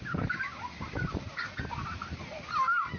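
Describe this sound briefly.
Two children shrieking and laughing in high, sliding squeals, with storm wind gusting and rumbling on the microphone.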